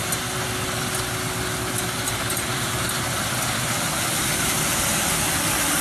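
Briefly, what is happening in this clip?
Claas Lexion 460 combine harvester running while harvesting, its engine and threshing machinery growing steadily louder as it draws close.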